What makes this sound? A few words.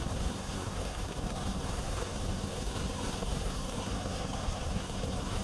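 hum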